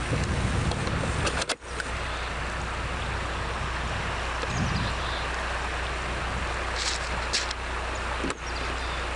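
Steady rushing outdoor noise with a constant low hum under it, on an old camcorder's microphone; it drops out briefly about one and a half seconds in and again about eight seconds in.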